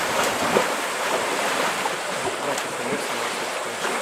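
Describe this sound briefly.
African elephants wading and splashing in a muddy waterhole: a steady wash of water noise with small splashes now and then.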